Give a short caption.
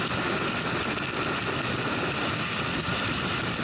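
Motorcycle cruising at about 80–90 km/h, its engine running steadily under a constant rush of wind and road noise on the microphone.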